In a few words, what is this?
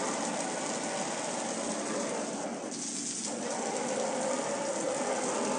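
water spray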